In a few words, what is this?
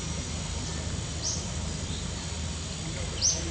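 bird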